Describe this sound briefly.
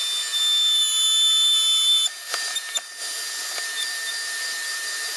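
Hand router mounted in a router table, running with a steady high whine while a wooden board is fed past the bit to cut a rebate, the cutting noise swelling and dropping with each pass.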